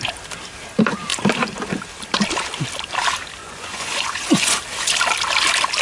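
Hands splashing and sloshing in a shallow muddy puddle, making irregular short splashes and wet slaps while groping for small fish.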